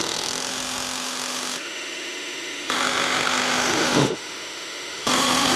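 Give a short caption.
Cordless drill boring pilot holes into a timber frame.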